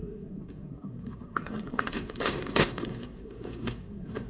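Thin plastic shrink-wrap being torn and peeled off a deck of tarot cards, crinkling in a run of short crackles, loudest a little past halfway.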